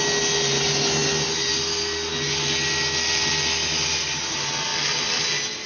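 Table saw crosscutting a plywood panel on a sled, the blade hissing through the wood. The cutting noise stops about five seconds in, leaving a steady running hum.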